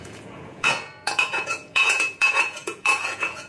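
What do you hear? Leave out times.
A metal spoon scraping and clinking against a pressure cooker pot and a steel bowl while boiled peas and potatoes are scooped out. There are about six sharp clanks, each with a brief metallic ring.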